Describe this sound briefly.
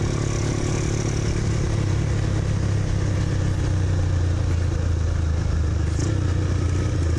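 Motorcycle engine and exhaust running loud and steady while riding at an even cruising speed.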